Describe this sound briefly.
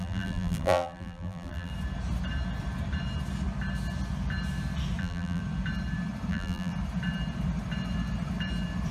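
Diesel locomotives' engines running, a steady low rumble throughout.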